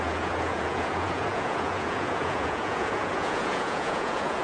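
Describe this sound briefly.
Mountain river rapids: whitewater rushing steadily in an even, dense hiss of water.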